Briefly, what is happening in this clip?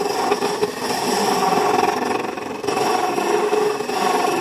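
Wood lathe running with a steady hum while a hand-held chisel hollows the inside of a spinning wooden mug blank, giving a rough scraping of tool on wood.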